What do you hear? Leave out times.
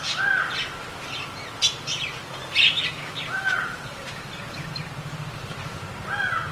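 Several birds chirping and calling in overlapping short calls over steady background noise.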